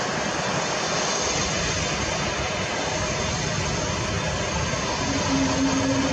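Jet airliner engines running: a steady rushing noise, joined about five seconds in by a low steady hum.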